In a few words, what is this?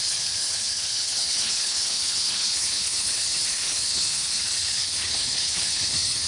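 steam spray gun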